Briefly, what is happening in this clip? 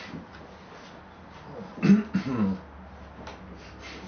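Clothing and a leather chair rustling and rubbing as a man sits down and settles into the seat.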